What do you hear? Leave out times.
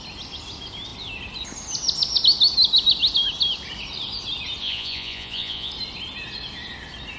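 Several birds singing and chirping in overlapping phrases over a faint hiss.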